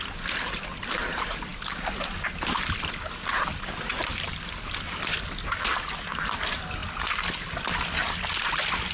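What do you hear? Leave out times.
Footsteps on a wet, muddy trail.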